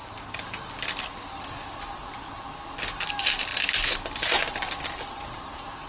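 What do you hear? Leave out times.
Trading-card pack wrappers being torn open and crinkled, in several short, faint bursts of tearing and rustling.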